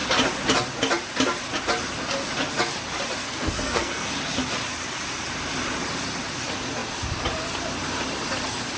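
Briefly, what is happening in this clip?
Fowell steam traction engine in steam: a steady hiss of escaping steam under a quick, regular beat from the running engine.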